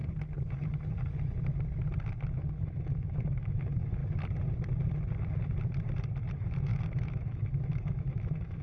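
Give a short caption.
Wind rumbling steadily on the microphone over the rush and splash of water along the hulls of a Prindle 16 catamaran sailing at speed.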